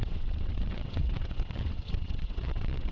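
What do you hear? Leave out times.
Vintage motorcycle engine running on the move, with wind rumbling on the microphone.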